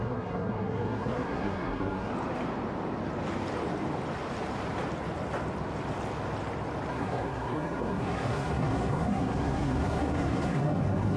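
Water rushing against the hull of a moving Venice vaporetto (water bus), with the low steady hum of its engine beneath, growing louder over the last few seconds. A voice starts just before the end.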